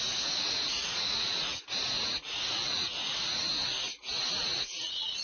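Barn owls hissing in the nest at a prey delivery: long harsh hisses, each a second or two long, with short breaks between them.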